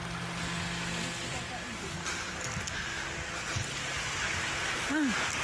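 A steady low hum over an even background rush, with one short rising-and-falling voice sound about five seconds in.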